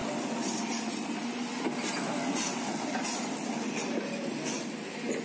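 Large Komatsu PC450 hydraulic excavator running under load as it holds up another excavator's bucket and arm. Its engine and hydraulics make a steady drone, with light metallic clinks now and then.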